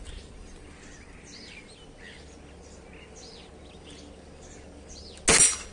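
A single shot from a Gamo CFX spring-piston air rifle near the end, one sharp report with a brief tail. Faint bird chirps come before it.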